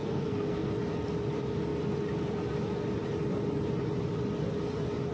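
Conveyor carrying river cobblestones in a steady stream, the rocks grinding and rattling together over the constant hum of the unloading machinery.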